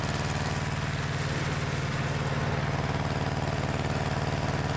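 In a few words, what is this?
tractor engine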